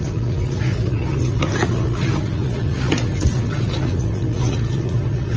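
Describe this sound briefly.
A steady low hum with faint, scattered small clicks and rustles over it.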